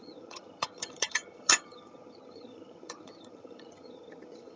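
Sharp metal clicks and clinks of a butane canister being lined up and slotted into a portable butane stove: a quick run of clicks in the first two seconds, then one more about three seconds in.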